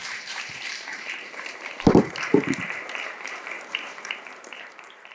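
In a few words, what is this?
applause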